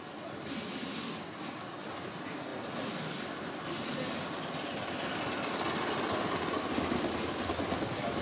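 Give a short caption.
Model trains running on the layout track, with wheels rolling over the rails and the motor running.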